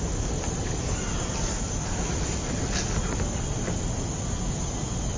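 Crickets chirring in a steady high-pitched drone, over a low rumble, with two faint clicks.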